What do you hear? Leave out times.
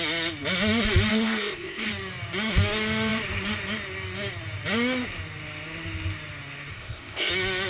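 KTM SX 105 two-stroke dirt bike engine, revved hard and shut off again and again as it is ridden around a motocross track, with a steady rush of wind noise.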